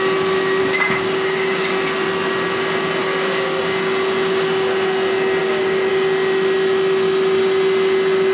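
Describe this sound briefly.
Hoover SteamVac Widepath carpet cleaner running steadily, its motor giving a constant whine at one pitch over a rushing suction noise.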